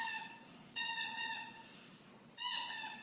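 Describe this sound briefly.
Rubber squeeze-toy squeaker.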